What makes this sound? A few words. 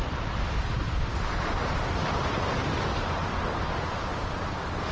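surf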